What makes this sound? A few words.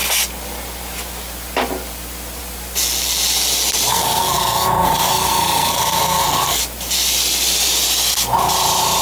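airbrush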